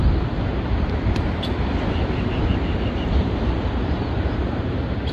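Wind rumbling on the microphone, with a faint bird call about two seconds in: a quick run of about seven short, even notes.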